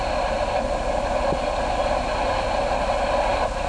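Steady rushing roar of a large gas fire, the ruptured high-pressure gas main burning, heard thinly through a television news broadcast.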